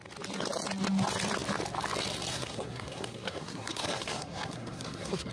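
Candy-covered eggs being crushed under a car tyre: a dense run of crackling crunches and sharp snaps that starts about half a second in.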